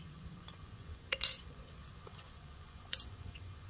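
Small carburetor float parts (hinge pin, needle, float) being set down in a steel parts dish, giving light metallic clinks: a quick double clink about one and a half seconds in and a single one about three seconds in.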